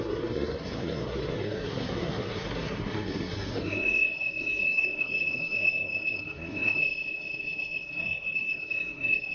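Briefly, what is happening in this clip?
Freight cars rolling past on jointed track: a steady rumble of wheels on rail.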